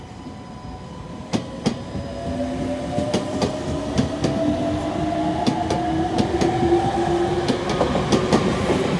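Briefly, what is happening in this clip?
Red Meitetsu electric trains passing each other at a station, with wheels clacking rapidly over rail joints. One train's motor whine rises as it accelerates away, and later another's whine falls as it brakes.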